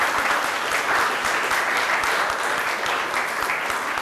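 Applause in a hall: many hands clapping together in a dense, steady patter.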